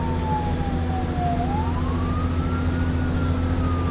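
Fire truck siren heard from inside the cab: one slow wailing tone falls, rises again about one and a half seconds in, then falls once more. Under it runs the steady rumble of the truck's engine.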